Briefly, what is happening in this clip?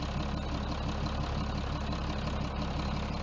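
Yuchai diesel engine of a front loader running steadily with an even low note, its injection pump freshly refitted after an oil leak at the pump's drive coupling.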